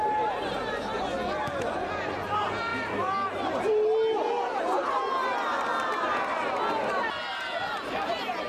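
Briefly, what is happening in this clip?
Football crowd of spectators chattering and calling out, many voices overlapping.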